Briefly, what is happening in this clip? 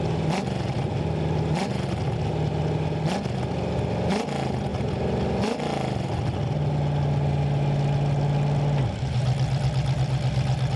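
Demolition derby car's engine running loud through open exhaust stacks on the hood.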